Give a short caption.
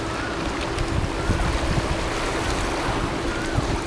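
Sea waves washing over a shallow rocky shore flat, a steady noisy wash with wind on the microphone and a faint steady hum underneath.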